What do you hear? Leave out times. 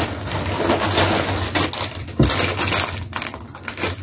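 Clear cellophane wrapping crinkling and rustling as it is handled and lifted from a cardboard box.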